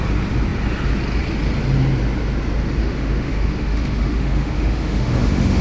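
A songthaew (pickup-truck shared taxi) under way, heard from inside: steady engine and road noise with a deep rumble.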